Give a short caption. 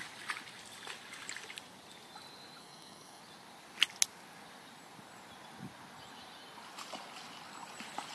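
Floodwater trickling and lapping, a busy, irregular patter of small splashes.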